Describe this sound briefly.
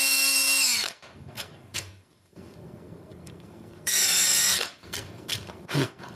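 Electric drill boring out a broken wooden dowel stub from a chair-leg joint. It runs in two short bursts.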